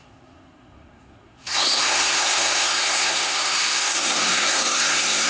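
Angle grinder with a cut-off wheel starting about one and a half seconds in, its motor whining up to speed, then cutting through the old steel along the bottom of a truck door: a steady loud whine with a bright hiss that stops abruptly.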